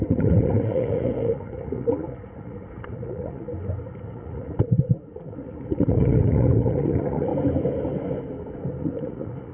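Water noise picked up by a camera microphone underwater: a low, noisy rumble that swells twice, about half a second in and again about five and a half seconds in, with a few faint clicks between.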